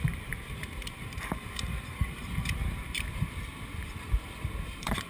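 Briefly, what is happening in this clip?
A few sharp knocks and clicks.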